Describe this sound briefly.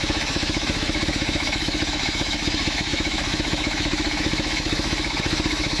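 Engine-driven mobile circular sawmill running steadily as its large blade rips a coconut trunk lengthwise into planks: a continuous engine drone with the blade's steady high tone over it.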